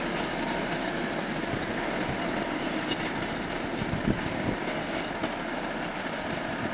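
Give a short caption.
A pair of Class 08 diesel shunters running away along the line, engines running and wheels clattering over the rail joints, fading steadily as they recede.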